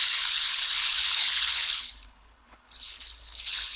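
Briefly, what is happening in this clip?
Dozens of empty two-piece hard capsules rattling and sliding across an acrylic capsule-filling plate, shaken in several bursts to settle them into its holes.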